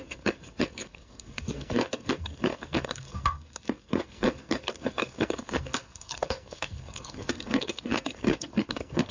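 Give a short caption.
Close-miked chewing of pieces of chalk and clay coated in a creamy paste. A fast run of crisp crunches is broken by short pauses between bites.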